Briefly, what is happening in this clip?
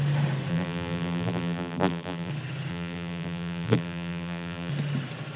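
2017 Toyota Tacoma TRD Pro's 3.5-litre V6 running steadily at low revs while the truck crawls over rocks, with several sharp knocks along the way.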